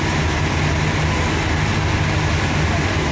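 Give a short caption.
Toyota SAS forklift engine running steadily, a constant low rumble with no change in speed.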